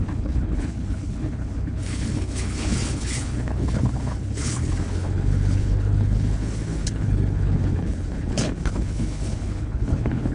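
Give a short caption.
Car cabin noise while driving: a steady low rumble of engine and road noise.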